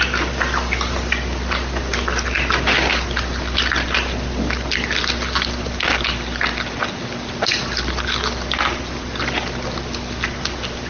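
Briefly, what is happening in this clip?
Close-miked chewing and biting of crispy fried chicken: the coated crust crunching and crackling in many short, irregular bites, with wet mouth sounds between them.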